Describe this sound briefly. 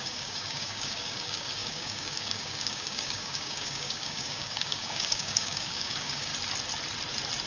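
Unniyappam batter frying in hot coconut oil in a non-stick unniyappam pan: a steady sizzle with fine crackling.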